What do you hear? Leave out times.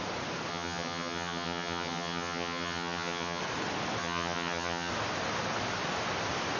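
Mountain stream rushing over rocks and rapids.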